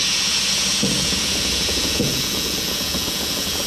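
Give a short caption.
Air-ride suspension on a 1986 Peterbilt 359 being dumped: the air bags exhaust through the dump valve in a loud, steady hiss that starts suddenly. The hiss goes on while the truck settles.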